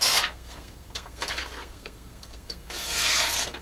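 A sheet of paper rustles briefly, then there is a longer, dry papery hiss near the end as a freshly stropped knife slices through the sheet. This is a paper-cutting test of the edge's sharpness.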